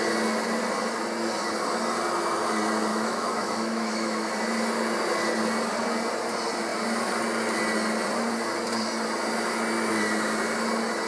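Kirby Centria upright vacuum cleaner running steadily while pushed back and forth over carpet: a constant motor hum and rush of air whose hum swells and fades a little every second or two, running smoothly.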